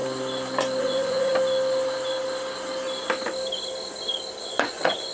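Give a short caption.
Crickets chirping in a steady, high-pitched pulsing trill.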